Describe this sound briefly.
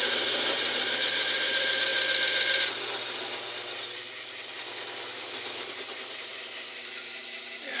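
Taig lathe's motor whining under load while a spring parting-off tool cuts into a 1 5/8 inch mild steel bar, too big a cut for this small lathe. The sound grows louder.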